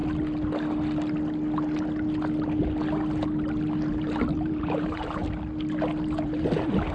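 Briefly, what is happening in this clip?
Kayak paddles dipping and water splashing and lapping along the hull of a moving kayak, with a steady low hum underneath.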